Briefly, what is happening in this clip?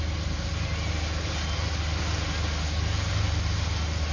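Larson motorboat's engine running steadily at low speed, a deep even hum.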